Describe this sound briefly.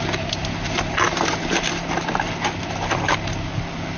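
Spade digging wet clay out of a buried rusted barrel.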